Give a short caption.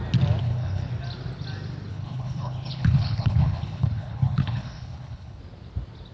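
A football being struck: about seven sharp thuds spread irregularly.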